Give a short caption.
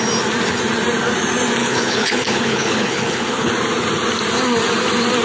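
Honey bees from an opened nucleus colony buzzing in a steady, dense hum around the hive as their frames are moved.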